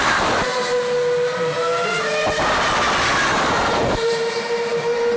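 Formula 1 cars with 2.4-litre V8 engines passing at speed: one loud pass at the start and another about two and a half seconds in, each a rush of engine sound whose pitch falls as it goes by. A steady high tone holds between and after the passes.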